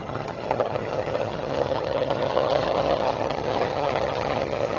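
A train of coupled plastic toy dump trucks rolling over gravel and dirt: a steady grinding rattle of the hard plastic wheels on the grit, with small clicks of stones.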